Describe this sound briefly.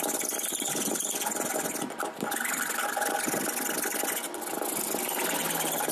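Steel hand files rasping back and forth across a cast iron vise body, smoothing rough casting marks, in repeated strokes with short breaks.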